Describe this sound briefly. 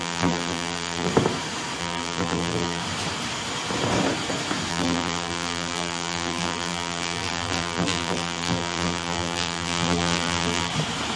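K'NEX ride and roller-coaster models running.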